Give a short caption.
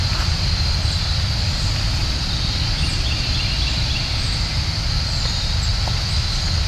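Steady open-country outdoor ambience: a constant low rumble under a steady high-pitched drone, with scattered faint bird chirps.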